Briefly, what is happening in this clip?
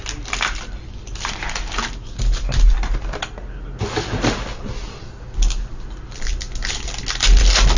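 Plastic wrapper of a trading-card pack crinkling as it is handled and opened, with irregular clicks and taps.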